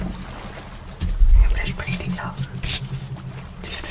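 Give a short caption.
Soft rubbing and scattered light clicks from handling objects right at the microphone.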